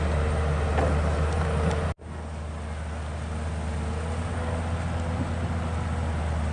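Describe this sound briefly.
Komatsu PC200 excavator's diesel engine running steadily, with a steady whine over its hum.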